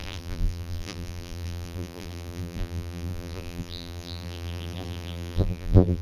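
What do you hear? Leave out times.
Footsteps and bicycle and child-trailer wheels rolling over the planks of a wooden footbridge: a run of irregular knocks and clicks on the boards.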